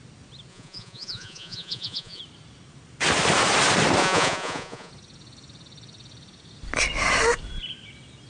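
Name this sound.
birds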